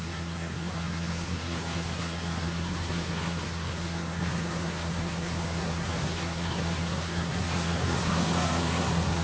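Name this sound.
motorboat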